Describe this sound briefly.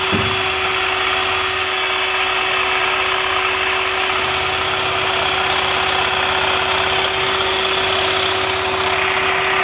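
Electric hand mixer (Anex) whisking eggs in a glass bowl.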